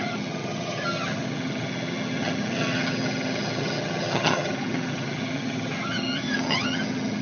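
Mini excavator's diesel engine running steadily while its bucket digs and lifts soil, with a sharp knock about four seconds in.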